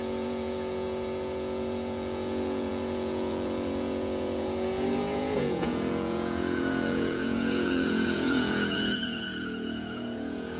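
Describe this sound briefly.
Drift car's engine revving hard while the rear tyres spin in a smoky burnout.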